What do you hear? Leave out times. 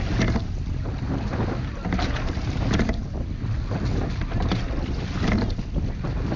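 Rowing shell under way: a steady rush of wind on the microphone.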